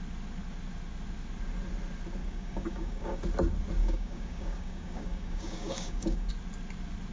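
Steady low background hum, with one sharp knock about three seconds in and a few faint short sounds around it.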